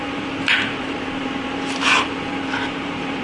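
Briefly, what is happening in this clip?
Kitchen knife slitting green chillies on a wooden cutting board: a scattering of soft taps and scrapes of the blade.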